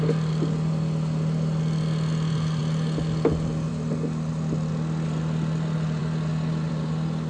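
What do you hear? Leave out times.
Engine of a Norman 20 Conquest cabin cruiser idling steadily, with a few light knocks scattered through.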